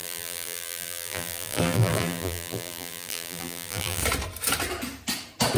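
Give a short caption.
Kitchen handling sounds: knocks and rustling as a foil tray and packaging are moved about.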